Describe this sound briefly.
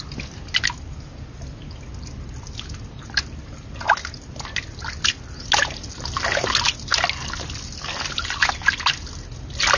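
Hands groping and scooping through shallow muddy water and soft mud: faint, irregular small splashes, squelches and drips.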